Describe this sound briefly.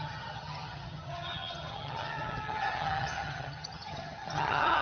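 Volleyball rally on a gym court, ringing in the large hall: sneakers squeaking on the floor, the ball being hit, and players and spectators calling out.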